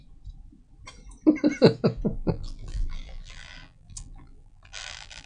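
Trading card packs and cards being handled: a quick run of five or six taps about a second in, then scraping and crinkling of cards and pack wrappers, with a sharp click near the end.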